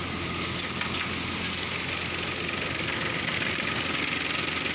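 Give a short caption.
Massey Ferguson 1035 tractor's three-cylinder diesel engine running steadily under load, driving a thresher that is threshing mustard. The engine and the thresher's drum blend into one even, continuous machine noise.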